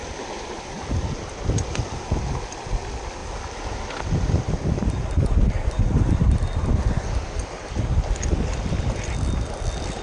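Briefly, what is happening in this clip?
Wind buffeting the microphone in irregular gusts, over water splashing as a hooked snook thrashes at the surface.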